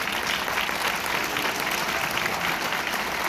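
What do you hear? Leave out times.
Audience applauding.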